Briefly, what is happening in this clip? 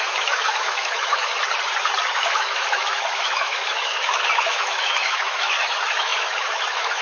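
Steady trickling of running water, a stream's continuous splashing and dribbling.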